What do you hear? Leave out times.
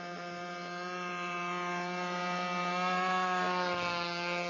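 RC speedboat running flat out on an 80 mm test propeller: a steady, high-pitched motor whine.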